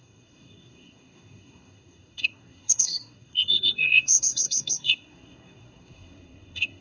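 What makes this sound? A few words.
flycatcher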